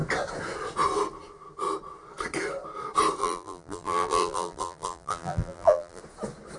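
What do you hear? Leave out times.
A person breathing hard in panting breaths, mixed with hushed, whispered speech close to the microphone.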